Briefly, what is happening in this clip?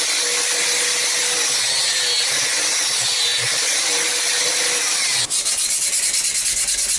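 Angle grinder clamped in a bench vise, running a sanding disc against a wooden knife handle: a steady motor whir under the hiss of grit on wood, its tone wavering.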